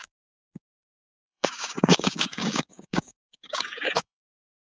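Scratching, rustling noise on a microphone lasting about two and a half seconds, broken by a short gap, with a few faint clicks before and after.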